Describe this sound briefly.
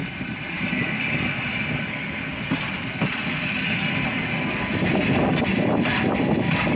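EN57AL 'Alina' electric multiple unit coming into its terminus and passing close by as it slows.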